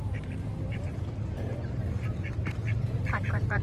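Mallard ducks quacking in short calls, with a quick run of quacks near the end, over a steady low rumble.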